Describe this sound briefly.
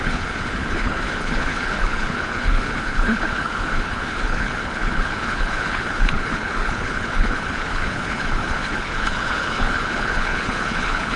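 Steady wash of surf breaking in shallow water, with wind rumbling unevenly on the microphone.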